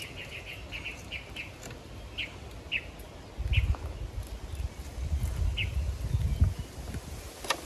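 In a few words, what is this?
bird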